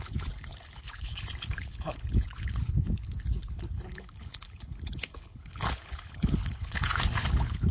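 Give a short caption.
Hands digging and grabbing in wet mud and shallow muddy water, with squelches and splashes.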